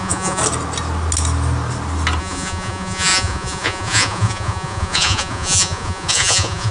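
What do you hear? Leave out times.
A steel scribe scratching reference marks on a chopper's steel fender bracket and fender.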